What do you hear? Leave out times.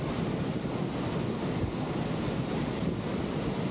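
Steady rush of water at Niagara Falls, with wind buffeting the microphone.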